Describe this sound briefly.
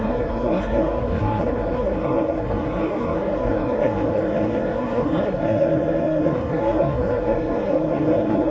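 Airbus A320 jet engine at climb power just after takeoff, heard inside the cabin from a window seat beside the engine. It is a loud, steady drone of many held humming tones over a low rumble.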